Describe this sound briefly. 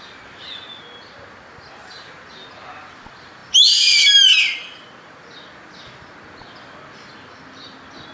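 Yellow-headed caracara calling.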